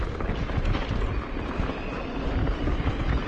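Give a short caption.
Mountain bike riding fast downhill on a rocky dirt trail: wind rumbling on the handlebar-mounted microphone and tyres crunching over gravel and stones, with frequent clicks and knocks from the bike as it bounces over the rough ground.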